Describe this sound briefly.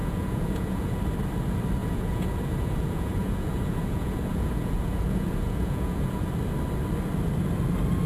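Airliner engines heard from inside the cabin, running up for take-off.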